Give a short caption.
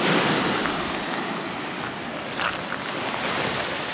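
Small waves breaking and washing up a sandy beach.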